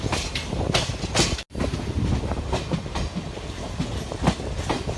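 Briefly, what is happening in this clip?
A passenger train's coach wheels clattering over rail joints and points as it runs into a station, over a steady low rumble, heard from the side of a moving coach.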